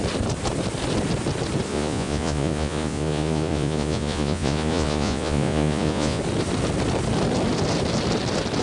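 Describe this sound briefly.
Heavy surf rushing and foaming in around wooden pier pilings, under strong wind buffeting the microphone. The sound stays loud and steady throughout.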